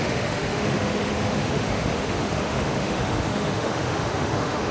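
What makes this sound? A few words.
stream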